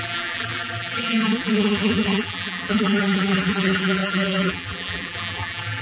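Hand-held rotary tool whining steadily with a coarse grit sanding drum, twice biting into the transfer port walls of a chainsaw cylinder for a second or two, louder and rougher each time. It is smoothing out ridges in the port walls.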